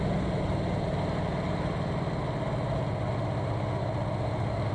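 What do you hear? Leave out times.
1974 Chevrolet Corvette V8 fed by a Holley 4150 600 cfm vacuum-secondary carburetor, idling steadily.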